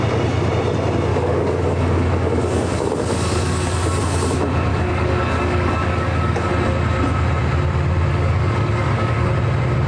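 A TransPennine Express Class 68 diesel locomotive running past with its coaches: a steady low engine drone under the rumble of the train. A burst of hiss comes from about two and a half to four and a half seconds in.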